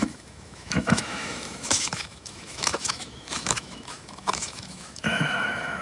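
Soft clicks and rustles of a freshly opened stack of baseball trading cards being handled and slid apart in the hands, about once a second, with a brief faint hum near the end.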